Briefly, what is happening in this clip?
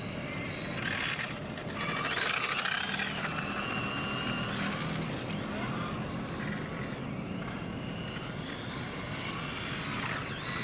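Electric motor and drivetrain whine of a Tamiya TT-02D 1/10 RC car running on grass, rising and falling in pitch as the throttle is worked.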